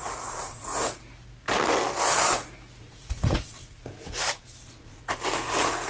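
Wooden Howard Brush hand carders drawn across each other through Jacob wool: several short scratchy brushing strokes, with a sharp knock about halfway through as the carders meet.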